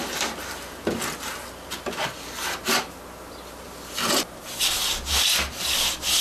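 Small grout float scraping wet grout back and forth across a tile and pressing it into the joints, in separate strokes that come quicker in the second half.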